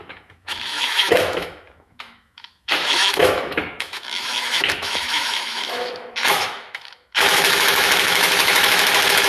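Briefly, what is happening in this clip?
20V DeWalt Atomic 3/8-inch cordless impact wrench hammering as it turns the worm-gear bolt of a truck brake slack adjuster, rotating an engine on a stand.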